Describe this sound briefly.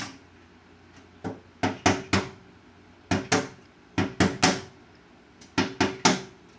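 Male pileated woodpecker pecking at a window: sharp knocks, heard from inside through the glass.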